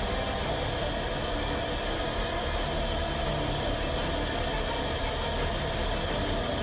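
Steady cockpit noise of a fighter jet in flight: engine and rushing air, with several steady whining tones on top.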